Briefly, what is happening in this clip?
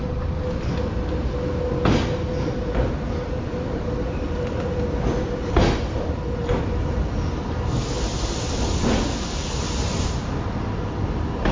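Electric rack-railway train running.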